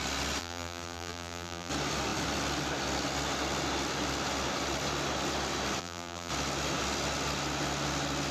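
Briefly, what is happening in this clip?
Two Mahindra tractors' diesel engines running hard under heavy load as they pull against each other in a tug-of-war.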